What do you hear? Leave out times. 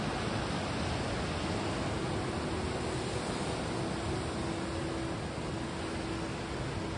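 A steady, even rushing noise with no breaks or distinct events.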